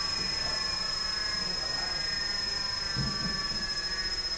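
1988 Vulcan 2814 CNC milling machine running, a steady mechanical noise with a constant high whine, as coolant pours from its nozzle.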